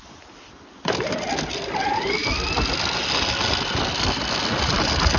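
12-volt Yamaha 700R ride-on toy ATV driving on asphalt: its electric drive motors whine, rising in pitch as it picks up speed, over the rumble and rattle of its plastic wheels on the pavement. The sound starts suddenly about half a second in.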